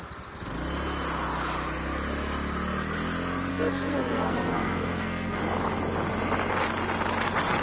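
A small two-wheeler's engine pulls away about half a second in, rising in pitch as it accelerates, then runs steadily at road speed.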